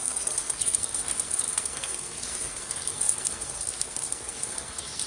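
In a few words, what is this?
fire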